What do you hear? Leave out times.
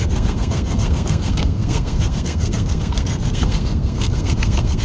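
Hand saw cutting through a branch for firewood, in fast, steady back-and-forth strokes.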